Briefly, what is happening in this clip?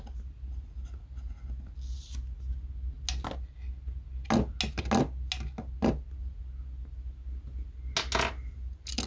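A heat gun runs with a steady blowing hiss and a single whine.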